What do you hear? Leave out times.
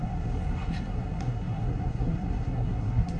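A steady mechanical hum with a few light clicks and taps.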